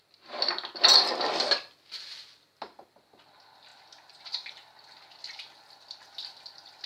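Thin polyethylene bag crinkling loudly for about a second as it is knotted shut, then a kitchen tap running steadily with small splashes as hands are washed under it.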